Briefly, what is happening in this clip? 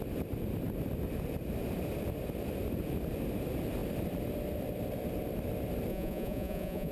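BMW F800GS's parallel-twin engine pulling away and accelerating through the gears.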